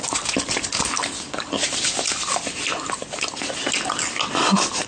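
Candy being bitten and chewed close to the microphone: many short, crisp mouth clicks and crunches.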